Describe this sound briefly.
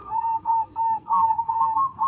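Local zebra dove (perkutut) singing.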